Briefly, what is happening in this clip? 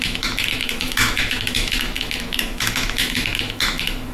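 Fast, continuous two-handed typing on a KBD75V2 custom mechanical keyboard with a stacked-acrylic gasket-mount case, acrylic plate with plate foam, KTT White switches, tuned and lubed Durock V2 stabilizers and PBT keycaps.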